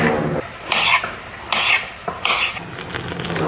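Metal kitchen utensils clinking and scraping: about four sharp clicks spread over a few seconds, with rubbing and scraping between them.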